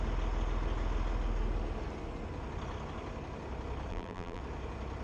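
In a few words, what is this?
truck engine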